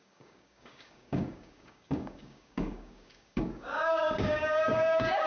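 Four heavy footfalls on stairs, about two-thirds of a second apart, then a long, loud, held scream starting just before three and a half seconds in.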